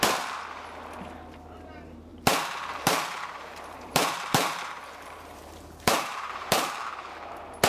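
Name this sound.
gunshot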